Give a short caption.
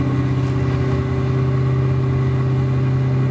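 Caterpillar 3408 V8 diesel truck engine running steadily, its low engine note holding an almost constant pitch.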